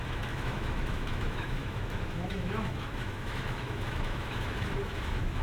workum, het zool: in front of marina building - the city, the country & me: marina building, under tin roof
rain hitting a tin roof, approaching thunderstorm, kids running over berth
the city, the country & me: august 1, 2012
99 facets of rain
Workum, The Netherlands, 1 August 2012, ~21:00